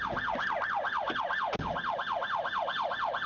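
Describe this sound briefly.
Police car siren in fast yelp mode.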